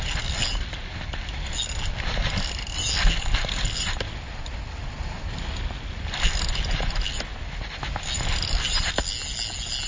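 A large spinning reel being cranked by hand, its gears and rotor whirring and clicking as line is wound in, over a steady low rumble.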